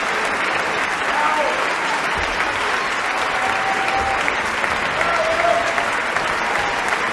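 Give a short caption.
Concert-hall audience applauding steadily, with scattered shouts from the crowd.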